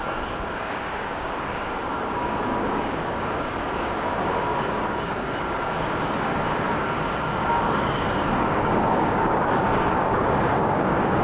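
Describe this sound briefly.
Four-engine Boeing 747 jumbo jet on its takeoff roll at full takeoff thrust.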